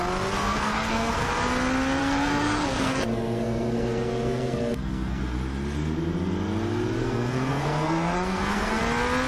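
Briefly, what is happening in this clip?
Kawasaki ZX-10R's inline-four engine heard from the rider's seat.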